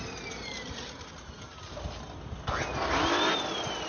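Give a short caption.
Right-angle sander with a purple abrasive disc running at full speed with a loud, steady whine.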